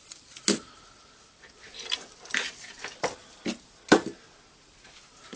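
Handling noise from resoldering a wire onto a cordless drill's DC motor terminal: about half a dozen sharp clicks and knocks, the loudest a little past three and a half seconds in, with light scraping between them.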